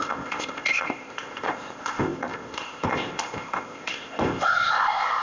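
Table tennis rally: the celluloid ball clicks sharply off the table and the rackets about three to four times a second. Shouting voices break out near the end as the point finishes.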